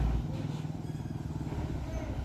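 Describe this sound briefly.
Diesel engine of a Mitsubishi Fuso 220PS 6x4 dump truck working under load as it crawls through deep mud ruts. It is a low engine throb that swells and eases as the driver works the throttle.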